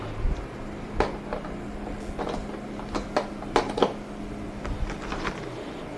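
Scattered light clicks and knocks of hand handling, about a dozen irregular taps over a faint steady hum; the polishers are not yet running.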